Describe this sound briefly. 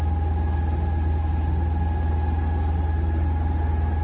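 An open tour boat's engine running steadily under way: a loud, constant low drone with a steady higher whine above it.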